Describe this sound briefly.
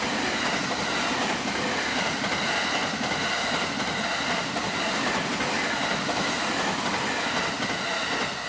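Japanese level-crossing warning bell ringing steadily as a freight train approaches.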